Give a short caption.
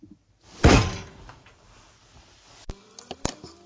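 A single heavy thump.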